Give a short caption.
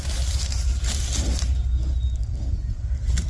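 A horse grazing: grass torn off and crunched between its teeth in short, irregular crackles, over a steady low rumble.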